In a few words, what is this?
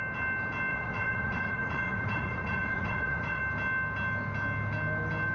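level crossing bell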